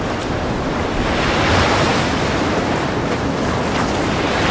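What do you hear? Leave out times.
Ocean surf breaking on the shore.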